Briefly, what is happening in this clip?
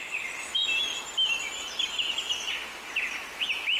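Small birds chirping and singing in fast runs of high, quick notes, coming in bouts with short lulls, over a faint outdoor hiss.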